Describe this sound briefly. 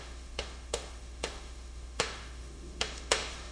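Chalk tapping against a chalkboard while handwriting.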